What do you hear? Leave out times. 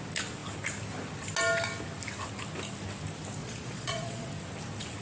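Metal spoon and fork clinking against a glass bowl of noodle soup: three short ringing clinks.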